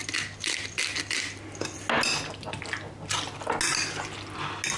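A spoon clinking and scraping against a ceramic bowl as potato salad is stirred, in irregular knocks and scrapes.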